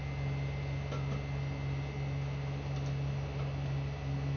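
A steady low mechanical hum with a few faint ticks.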